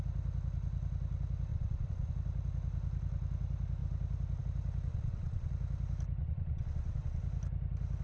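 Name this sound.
ATV engine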